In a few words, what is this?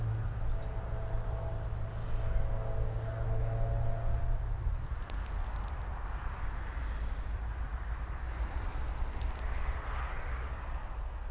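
geese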